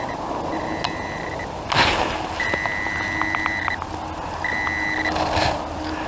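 Garrett Pro-Pointer pinpointer beeping as it is probed into the snow over a buried coin: three steady high beeps, the middle one the longest, with a few sharp clicks, the loudest about one and a half seconds in.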